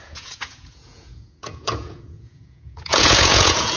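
Impact wrench hammering in one short burst about three seconds in, under a second long, spinning a wheel-lock lug nut off an alloy wheel. A few light metal clicks come before it as the socket is fitted onto the lock.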